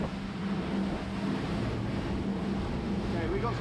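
Twin Mercury Verado 350 outboard engines running steadily at cruising speed, about 26 knots, a constant drone under the rush of wind and water past the open boat. A voice starts to speak near the end.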